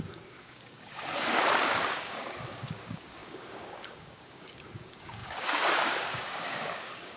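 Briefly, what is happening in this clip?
Small waves washing in over a shallow sandy beach.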